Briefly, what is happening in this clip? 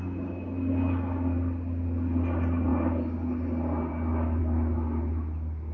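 A golf driver striking a ball off the tee.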